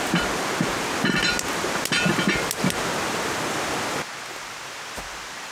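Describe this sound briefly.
Steady rush of a shallow river running over rocks.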